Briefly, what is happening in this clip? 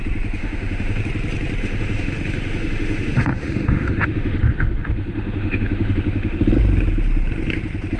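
A motorcycle engine running steadily while riding.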